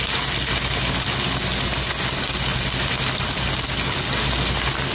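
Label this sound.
frying food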